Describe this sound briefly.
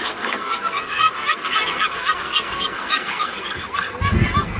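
A colony of gulls calling, many birds at once in a continuous chorus of overlapping cries.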